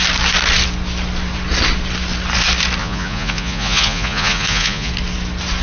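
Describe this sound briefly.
Thin Bible pages being turned, a string of short, soft paper rustles and crinkles.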